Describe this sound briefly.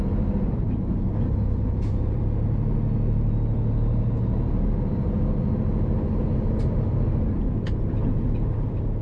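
Heavy truck, a 2021 Peterbilt, running steadily at road speed, heard from inside the cab: a loud, even engine and road drone, with a few faint clicks.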